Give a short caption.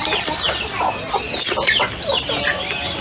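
Close-up chewing and mouth sounds of someone eating braised pig's trotter and chillies, with many small clicks from bites and chopsticks. Chickens cluck in the background, and a steady high-pitched drone runs underneath.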